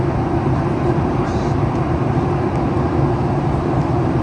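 Steady cabin noise inside a Boeing 737 MAX 8 in flight: airflow rush and the hum of its CFM LEAP-1B turbofan engines, with a low, even drone.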